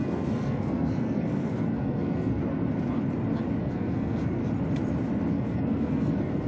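Steady running noise of a 200 series Shinkansen at high speed, heard from inside the passenger cabin: an even, low rumble that doesn't change.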